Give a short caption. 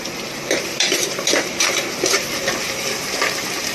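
Masala-marinated prawns scraped with a metal spoon from a steel bowl into hot oil with fried onions: a steady sizzle under repeated sharp scrapes and clinks of spoon on bowl and pan.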